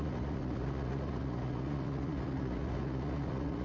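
Quest Kodiak's Pratt & Whitney PT6A turboprop at full takeoff power during the takeoff roll, a steady drone with a constant propeller hum.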